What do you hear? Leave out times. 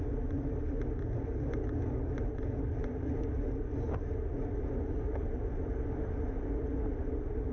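Steady wind rushing over the microphone of a road bike ridden at race speed.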